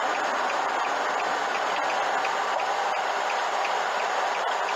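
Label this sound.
turn signal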